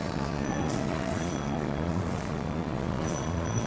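Steady low room noise, with faint squeaks and scratches from a marker writing on a whiteboard.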